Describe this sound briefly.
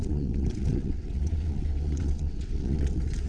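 Mountain bike rolling fast down dirt singletrack, heard as a loud, steady rumble of wind buffeting the ride-mounted camera's microphone. Tyre noise and scattered rattles and knocks from the bike run through it.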